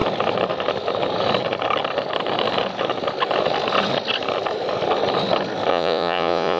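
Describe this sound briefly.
Plarail battery-powered toy train running on blue plastic track, heard from on board: a steady motor whir and wheel rattle with many fine clicks as the wheels pass over the track joints.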